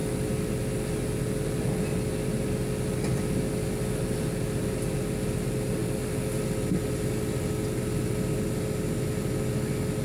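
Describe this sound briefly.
Komatsu hydraulic excavator's diesel engine running at a steady pitch as it lifts an overturned truck out of a ditch, with an occasional faint knock.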